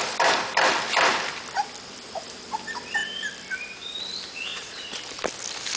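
Footsteps of a person in sandals crunching on gravel, about two and a half steps a second, stopping about a second in. Faint short high chirps follow, with a single sharp knock near the end.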